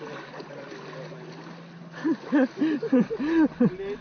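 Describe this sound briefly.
Shallow seawater sloshing and trickling around wading legs.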